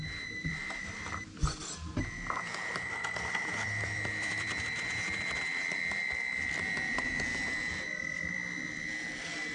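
Traxxas TRX4m RC crawler's electric motor and geared drivetrain whining as the truck crawls slowly over rocks: a steady high tone that sets in about two seconds in. A few sharp knocks come before it.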